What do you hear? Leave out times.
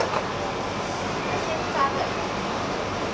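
Steady background hubbub of a busy food stall, with indistinct voices of people talking and a constant low rumble, broken by a few brief knocks.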